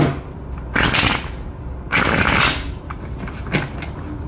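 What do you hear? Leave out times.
A tarot card deck being shuffled by hand.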